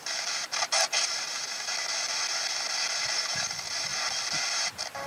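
Handheld spirit box (P-SB7 radio scanner) sweeping through radio stations: a steady static hiss, chopped by a few brief dropouts near the start and again near the end.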